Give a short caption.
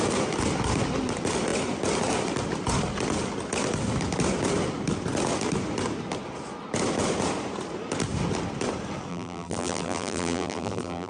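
Aerial fireworks going off: a dense, continuous crackle of rapid bangs.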